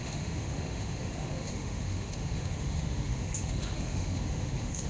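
Backyard ambience: a steady low rumble under a continuous high-pitched whine, with a few short, high bird chips about three and a half and five seconds in.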